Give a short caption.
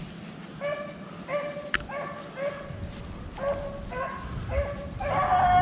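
A rabbit-hunting beagle baying: a string of short, pitched barks.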